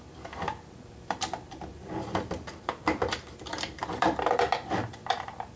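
Small plastic clicks and taps from handling the case of an Ademco 5852 glass break detector and sliding its plastic LED-enable switch back and forth. The clicks come in an uneven scatter from about half a second in and grow thicker in the second half.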